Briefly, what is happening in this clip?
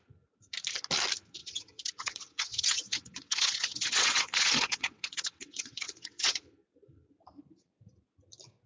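Foil trading-card pack wrappers being torn open and crinkled by hand, with cards shuffled between tears, in irregular bursts of rustling and crackling.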